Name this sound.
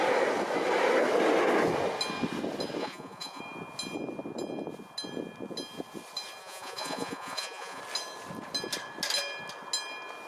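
level crossing bell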